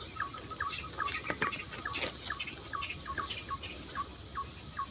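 Insects keep up a steady high-pitched drone while a bird repeats short falling notes, about three a second.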